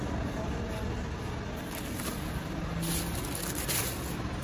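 Thin plastic grocery bags and packaged items rustling and crinkling in a few short spells as they are handled into a car boot, over a steady low background rumble.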